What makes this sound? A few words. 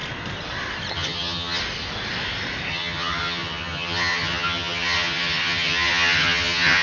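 bird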